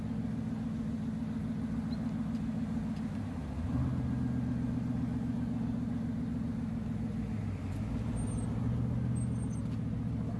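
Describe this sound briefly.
Bugatti Veyron 16.4's quad-turbo W16 engine running at low speed while the car creeps along. The note is steady.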